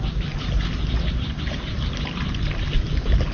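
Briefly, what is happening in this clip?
Water trickling and lapping around a small fishing boat over a steady low rumble.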